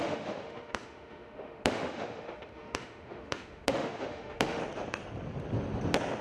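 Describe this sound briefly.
Bergs 'Light the Night!' 16-shot fireworks cake of 20–25 mm tubes firing straight up in sequence.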